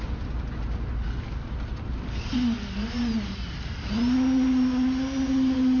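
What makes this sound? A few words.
concrete vibrator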